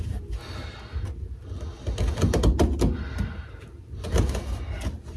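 Hands working the floor carpet of a car: irregular taps, clicks and scraping, thickest about two to three seconds in and again near the end, as the carpet is handled and slit around a seat bracket.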